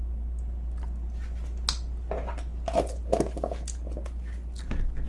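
Chopsticks scooping sticky salted octopus (nakji-jeot) from a glass jar, with small clicks and soft wet squishing sounds. Near the end there is a loud low thump.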